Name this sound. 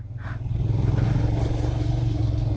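motorcycle engine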